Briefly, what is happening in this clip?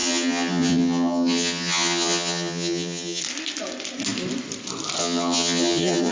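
Indistinct voices talking in a small room.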